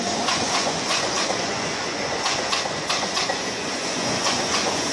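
Suburban electric multiple-unit train running past, its wheels clacking over the rail joints in an irregular run of sharp clicks over a continuous rumble, with a steady high hiss.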